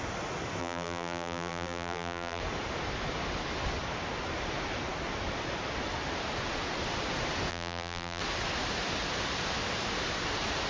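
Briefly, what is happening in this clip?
Gullfoss waterfall: the glacial river rushing and churning over its rocky cascades in a loud, steady wash of water noise.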